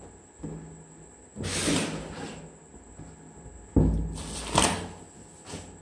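Hands handling a foam-plastic hard-shell gimbal case. There is a rustle about one and a half seconds in, then a thump and a sharp knock around four and a half seconds in, and a couple of lighter knocks after that.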